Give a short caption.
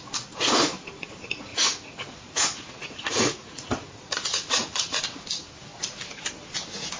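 A man eating noodles at close range: loud slurps and wet, smacking chewing, with quick runs of small mouth clicks between several longer slurps.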